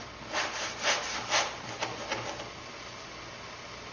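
Flat paintbrush scrubbing across stretched canvas in three short strokes during the first two seconds.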